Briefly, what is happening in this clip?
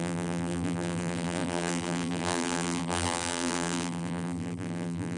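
A Yamaha Jupiter Z's single-cylinder four-stroke engine, bored up to 200cc, runs at a steady fast idle through an open exhaust.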